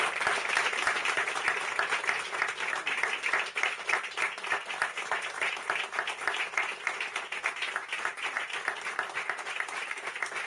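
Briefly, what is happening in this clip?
Audience applauding: a few first claps.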